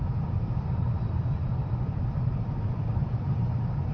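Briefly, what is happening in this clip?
Steady low rumble and hum inside an electric commuter train as it pulls away from a station and gathers speed.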